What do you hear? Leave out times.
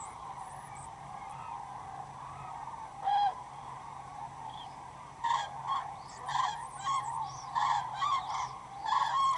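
A large flock of common cranes calling in flight overhead, many overlapping trumpeting calls.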